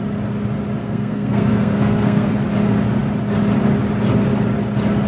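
John Deere 70 Series combine running at high idle, heard from inside the cab as a steady low hum that swells slightly about one and a half seconds in, while the feeder house is lowered hydraulically during header calibration. A few faint clicks sit over the hum.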